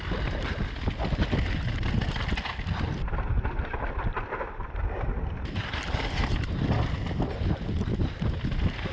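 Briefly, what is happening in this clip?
Wind rushing over a helmet-camera microphone, with the continuous rumble and irregular rattling knocks of a mountain bike riding fast over rough trail.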